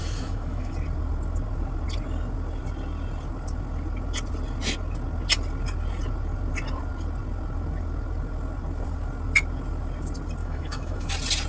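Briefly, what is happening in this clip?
Close-miked eating sounds: scattered mouth clicks, lip smacks and chewing as fish soup is eaten with the fingers, with a few brief slurp-like noises, over a steady low hum.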